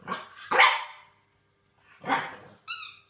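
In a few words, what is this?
dog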